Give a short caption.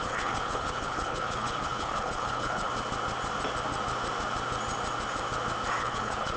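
Steady hiss with a faint hum and a thin high whine, the recording's own background noise in a quiet room, broken by a few faint soft ticks.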